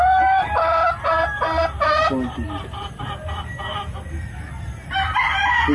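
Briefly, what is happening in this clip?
Rooster crowing with chickens clucking.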